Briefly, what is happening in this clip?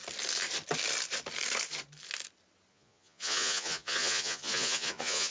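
Slime being pressed and squeezed by hand, giving rapid crackling, clicking pops. It comes in three runs.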